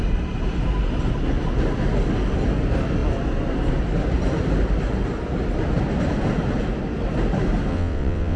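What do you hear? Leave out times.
Elevated subway train, the 7 line, passing on the steel elevated tracks: a loud, steady rumble of wheels on rails.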